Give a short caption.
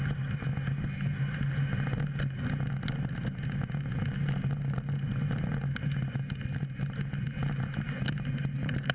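Mountain bike rolling fast along a dirt trail, heard from a camera mounted on the bike: a steady loud rumble of knobby tyres and wind, with occasional sharp clicks and rattles from the bike over bumps.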